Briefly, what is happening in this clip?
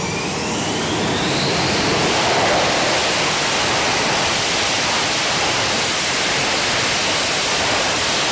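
F/A-18-family strike fighter's jet engines whining steadily at idle with a rushing exhaust.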